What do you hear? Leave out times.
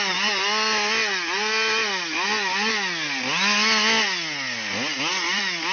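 Husqvarna 572XP chainsaw's 70 cc two-stroke engine in a run of short cuts.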